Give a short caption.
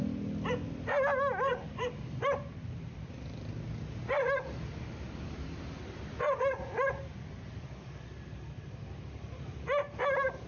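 Dog barking in short, separate barks, about a dozen spread out, some in quick pairs.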